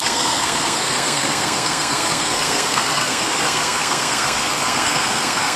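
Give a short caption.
A shallow stream rushing over stones, a steady hiss of flowing water.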